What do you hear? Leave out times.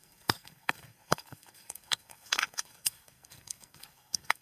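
Fingers scraping and digging through dry, stony soil.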